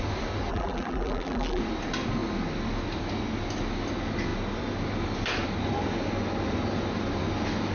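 Clinks and knocks as the stainless-steel bowl and wire whisk are taken off a KitchenAid stand mixer, scattered over a steady low hum. The loudest knock comes about five seconds in.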